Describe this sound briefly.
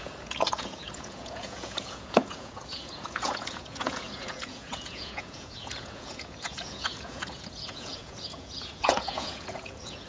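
Potbellied pig wading in a plastic paddling pool, water sloshing and splashing around its legs and snout in irregular splashes.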